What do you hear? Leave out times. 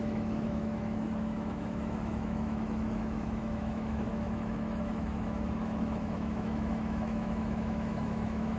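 A motor running steadily at one fixed speed, giving a constant pitched hum with no changes.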